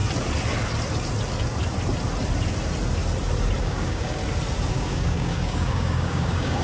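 Hot oil sizzling steadily in a wok as rolls coated in unripe rice grains deep-fry, with a low steady rumble underneath.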